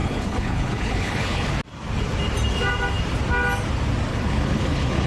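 Road traffic noise, with a vehicle horn tooting twice in short blasts about two and a half seconds in.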